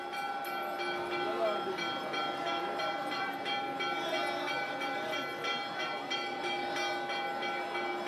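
Temple bells rung continuously during aarti: a steady, loud ringing of several held tones with rapid repeated strikes, and voices chanting beneath.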